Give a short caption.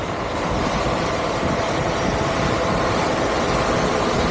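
John Deere 9R590 tillage tractor running under load as it pulls a Nighthawk CC21 coulter chisel toward the listener. It is a steady engine sound that grows slightly louder as it approaches, with low rumble from wind on the microphone.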